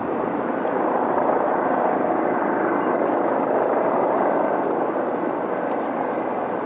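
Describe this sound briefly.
A steam-hauled train passing at a distance.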